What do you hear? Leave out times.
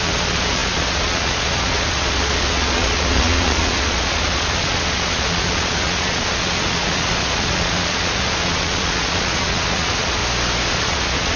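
Steady, loud static-like hiss with a faint low hum underneath, the kind recorded on an analog FPV video link's audio, with no distinct jet-fan whine standing out.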